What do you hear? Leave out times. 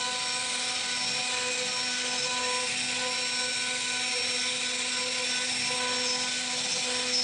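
CNC router spindle running with a steady whine while its bit carves a wooden relief panel.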